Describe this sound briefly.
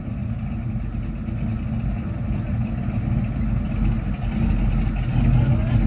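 1966 Ford Mustang Fastback's engine running steadily.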